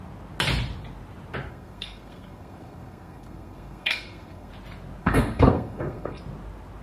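Long-handled hand rivet tool being worked on a blind rivet at the bench vise: a string of about eight sharp metal clacks and snaps, one loud snap about half a second in and a tight cluster a little past halfway.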